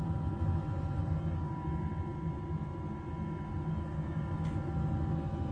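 Propane gas furnace running just after ignition: the burners firing with a steady low rumble, and the draft inducer motor's steady hum over it.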